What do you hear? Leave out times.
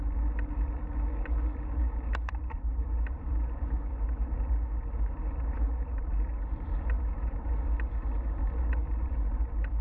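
Steady wind rumble on a bicycle-mounted GoPro's microphone, with the noise of the bike rolling over a paved trail. Faint ticks repeat regularly throughout.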